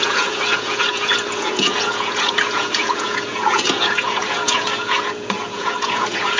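Cream sauce being stirred with a spoon in a pressure cooker's inner pot on sauté high: liquid sloshing with small scattered clicks and scrapes of the spoon against the pot, over a faint steady hum.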